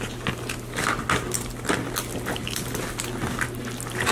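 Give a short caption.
Tortilla chips crackling and the plastic clamshell tray crinkling as fingers dig through a tray of loaded nachos. Irregular crunches throughout.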